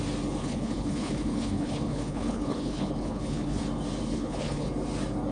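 Whiteboard duster wiping across a whiteboard in quick, repeated back-and-forth strokes.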